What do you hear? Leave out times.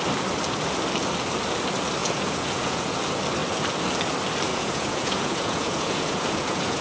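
Steady rain falling, an even hiss of drops with a few louder drops ticking now and then.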